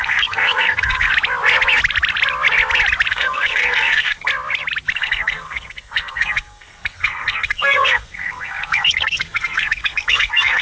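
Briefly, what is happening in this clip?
Quail calling over and over.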